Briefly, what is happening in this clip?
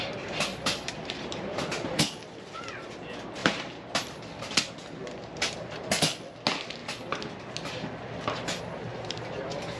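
PCP air rifles firing along a benchrest line.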